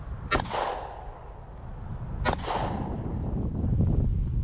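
SIG P320X Compact pistol fired twice, about two seconds apart, each shot sharp with a short echoing tail, over a low rumbling background.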